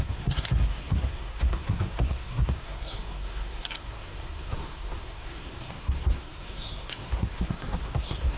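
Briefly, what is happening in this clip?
Computer keyboard typing and mouse clicks, irregular and unevenly spaced, over a steady low hum.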